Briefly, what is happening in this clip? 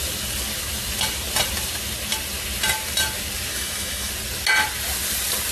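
Cubed cooked chicken pushed off a ceramic plate into a frying pan of simmering milk sauce with a plastic spoon, with a few light clicks of the spoon against plate and pan over a faint sizzle.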